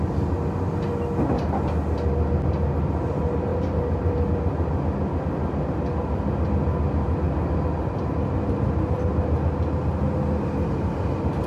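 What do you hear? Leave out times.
Running noise of a Tokyo Metro 7000 series motor car with Mitsubishi two-level IGBT-VVVF drive, heard inside the car at speed: a steady rumble of wheels on rail with a faint steady whine.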